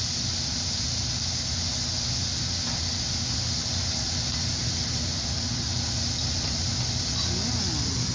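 Food sizzling on a hot teppanyaki griddle: a steady, even hiss over a constant low hum.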